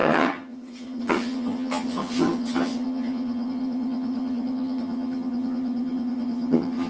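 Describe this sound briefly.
Plywood panels handled and fitted into a plywood cabinet frame: irregular knocks, bumps and scrapes of wood on wood, busiest in the first two-thirds and thinning to a few taps later. A steady low hum runs underneath.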